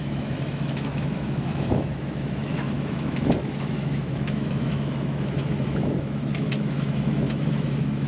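Sailing catamaran's diesel engine running with a steady drone while the hull motors through chop, with rushing water and wind and a few sharp slaps of water against the hull.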